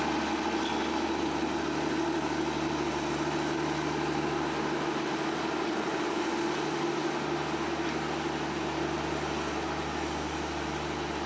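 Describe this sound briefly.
A train's diesel engine idling steadily at a station: a constant, even hum with no change in speed.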